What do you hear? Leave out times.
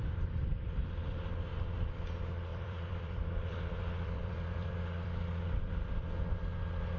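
John Deere 7820 tractor's six-cylinder diesel running steadily under heavy load while pulling an eight-furrow reversible plough through the soil.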